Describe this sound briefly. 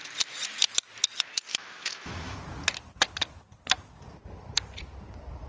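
Handling noise: a quick run of sharp clicks and knocks.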